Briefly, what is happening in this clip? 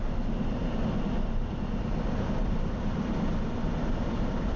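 Steady engine drone and road noise heard inside the cab of a truck cruising at highway speed, with a low hum that holds even throughout.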